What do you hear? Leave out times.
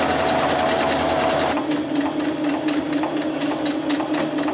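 Electric sewing machine stitching through layered fabric, its needle going up and down in a fast, even rhythm over the motor's whine.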